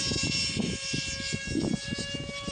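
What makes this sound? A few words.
aircraft engine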